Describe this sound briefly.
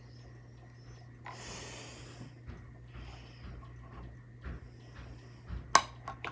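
Soft breathing through the nose.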